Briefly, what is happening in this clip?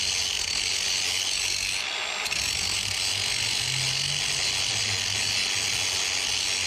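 Electric angle grinder grinding rusty, cracked steel, cleaning the crack back to bare metal before welding. It runs continuously, with a high grinding sound whose tone shifts briefly several times as the disc's bite on the metal changes.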